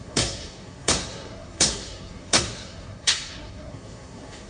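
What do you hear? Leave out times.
Hand hammer striking a punch held in tongs on a red-hot 20 mm steel bar resting on an anvil, hot-punching a hole through the bar. About twenty sharp, ringing metal blows come singly and in quick runs of two or three, with pauses between.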